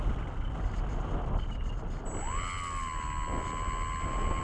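Wind rushing over the onboard microphone of an electric RC plane in flight. About halfway through, the electric motor's whine rises quickly and then holds at a steady pitch as it speeds up.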